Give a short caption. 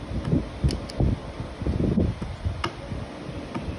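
Precision screwdriver working small screws inside an opened iPhone 6, with a few thin sharp clicks over irregular low thumps and rumble.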